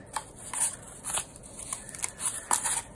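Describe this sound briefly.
String being pulled through the notches of a cardboard loom and the cardboard handled: irregular light scratches, rustles and small clicks.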